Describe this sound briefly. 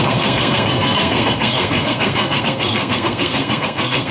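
Rail King remote-control toy train running along plastic track through shallow water: a steady rattling hiss of its small motor, wheels and the water around the track.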